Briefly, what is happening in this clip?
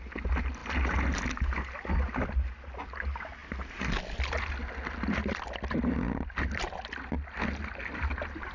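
Ocean surf rushing and splashing around a surfboard riding through small broken waves, heard close up from a camera on the board's nose: frequent irregular sharp splashes of water hitting the board and camera over a steady low rumble.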